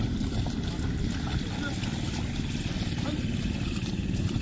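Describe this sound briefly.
Pair of oxen dragging a plough through flooded paddy mud: steady low sloshing of hooves and plough in water and mud, under a constant low rumble of wind on the microphone.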